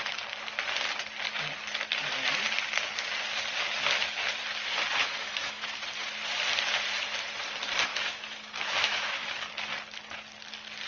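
Plastic bags crinkling and rustling in waves of fine crackles as hands open a zip-top bag and handle a clear plastic bag.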